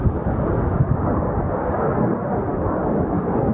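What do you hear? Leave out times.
Jet noise from a JF-17 Thunder fighter's single Klimov RD-93 turbofan during a display pass.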